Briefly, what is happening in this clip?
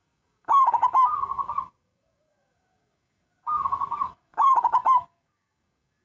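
Zebra dove (perkutut) singing.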